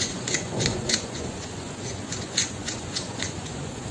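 Fingertips and long nails scratching and rubbing through short hair on the scalp: an irregular series of short, crisp crackles.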